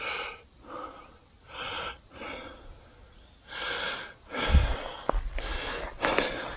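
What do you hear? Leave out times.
A person breathing close to the microphone, a series of short hissy breaths.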